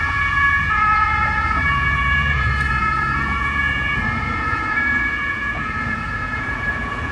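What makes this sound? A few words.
siren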